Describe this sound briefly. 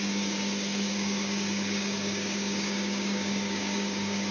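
Neuvator II film cleaning machine running.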